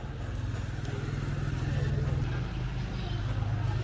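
An engine running steadily, a low hum that grows a little louder about two seconds in.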